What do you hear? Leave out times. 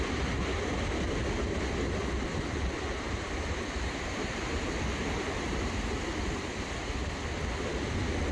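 Ocean surf washing on the shore, with wind buffeting the microphone in a steady low rumble.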